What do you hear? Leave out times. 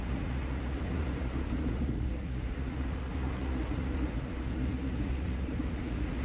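Wind rumbling steadily on a GoPro's microphone as it rides on a moving bicycle's handlebar.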